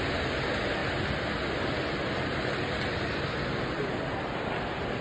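Steady rushing noise of a commercial kitchen line: exhaust hood ventilation and a gas charbroiler's burners running, with no pauses.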